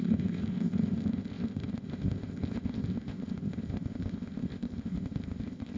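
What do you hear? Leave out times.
Steady rumble and rattle of a bicycle ridden over a rough, overgrown dirt track, carried through the bike-mounted camera, with a constant low drone.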